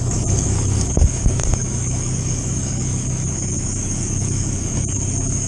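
A steady high trill of crickets over a low, even rumble, with three sharp knocks in quick succession about a second in.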